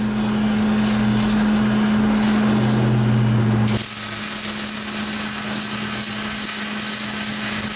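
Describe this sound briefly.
Electric arc welding on a steel rocket-stove feed tube.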